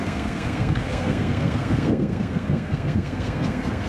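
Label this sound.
diesel engine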